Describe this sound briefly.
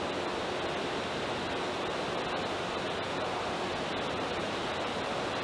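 Steady rushing wind noise over the onboard camera's microphone on a flying RC model airplane.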